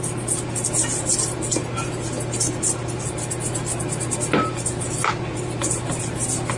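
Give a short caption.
Small brush scrubbing the circuit board of a car's electric power steering module in quick, short dry strokes.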